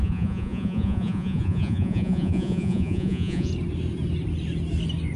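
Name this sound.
bird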